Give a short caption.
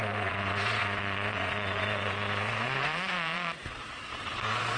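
Rally car engines at full throttle as cars pass one after another, the revs climbing and dropping sharply again and again with gear changes and lifts off the throttle. One of them is a Subaru Impreza rally car.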